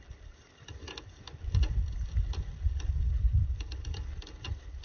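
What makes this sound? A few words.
fishing reel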